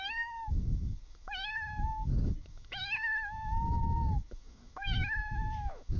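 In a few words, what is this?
cat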